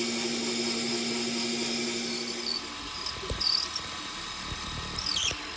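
Metal lathe running steadily while boring an aluminium part. From about halfway there is a louder cutting sound from machining aluminium, with high-pitched squeals near the end.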